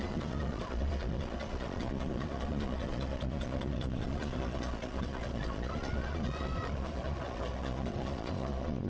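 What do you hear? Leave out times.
Narrow-gauge steam locomotive working a train of carriages past, with the rumble and clatter of the train.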